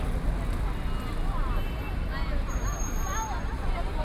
SEE UOMO, Changning District - the shopping mall
From the street to go into the shopping mall, Binaural recording, Zoom H6+ Soundman OKM II
Shanghai, China, 23 November 2013